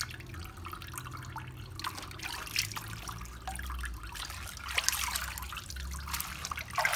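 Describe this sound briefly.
Water splashing and sloshing in a stainless steel sink as bunches of leafy greens are swished and rubbed by hand, with drips and trickles.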